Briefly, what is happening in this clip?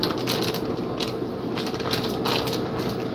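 Plastic packaging peeled off a pack of raw ground beef, crinkling in short, irregular rustles.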